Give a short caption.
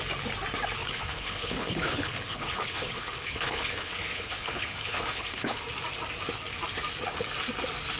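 Water sloshing and trickling in a metal basin, with scattered sharp clicks and knocks from handling.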